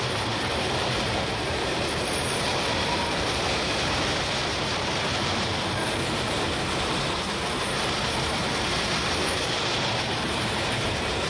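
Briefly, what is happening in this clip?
Loaded coal hopper cars of a freight train rolling past at close range: a steady, loud rumble and rattle of steel wheels on rail that does not let up.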